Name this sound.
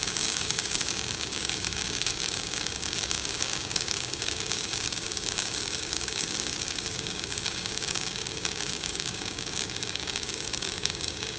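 welding arc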